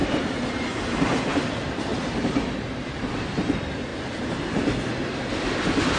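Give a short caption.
Double-stack container train rolling past at close range: a steady rumble of steel wheels on rail, with a run of repeated clicks as the wheels pass.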